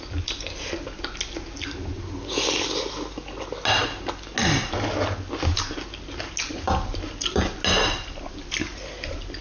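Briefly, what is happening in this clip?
Metal fork and spoon clinking and scraping against a ceramic bowl in many short, irregular clicks, with chewing of meatballs and noodles in between.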